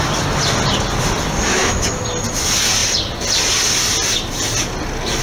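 Large MDF panels shifted and rubbed by hand, a few short scrapes over a steady background hiss.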